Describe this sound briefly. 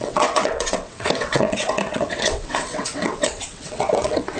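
Long fingernails tapping and scratching on a cardboard cosmetics box, a dense run of quick light clicks with short pauses between bursts.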